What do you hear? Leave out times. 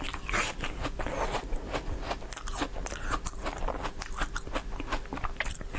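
Close-miked crunching and chewing of a frozen jelly cup. The chewing is steady.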